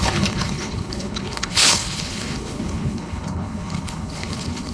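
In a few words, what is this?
staple gun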